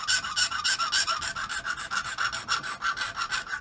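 Rat-tail file rasping back and forth through a hole in a bakelite pinball flipper part held in a vise, in quick, even strokes that stop just before the end. The hole has worn oval, and it is being enlarged so that a bushing fits snugly.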